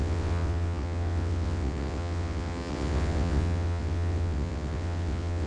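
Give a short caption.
Passenger boat's engine running with a steady low drone, with water rushing in its wake and wind on the microphone.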